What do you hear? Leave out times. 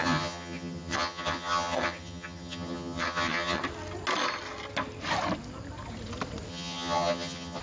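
Long-handled metal spatula stirring and scraping in a large metal cooking pot of curry, with irregular clanks and knocks against the pot's sides and a light sizzle from the frying food.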